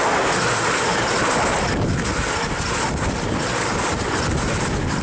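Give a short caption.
CrossCountry Voyager diesel multiple unit passing close at speed, its wheels rumbling and hissing on the rails.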